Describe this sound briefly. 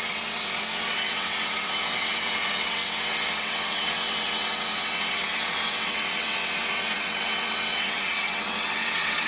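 Small benchtop table saw running and ripping a wooden board lengthwise, a steady motor whine under the sound of the blade cutting wood.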